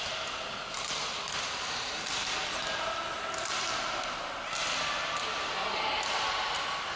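Scattered sharp taps in an echoing sports hall during a badminton doubles game: a racket striking the shuttlecock and players' shoes on the court floor, about eight at irregular intervals.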